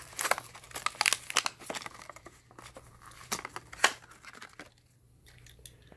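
Hot Wheels blister pack being torn open: the plastic bubble crinkling and the cardboard backing card tearing in a rapid run of sharp crackles and snaps. It dies away about four and a half seconds in, once the die-cast truck is out.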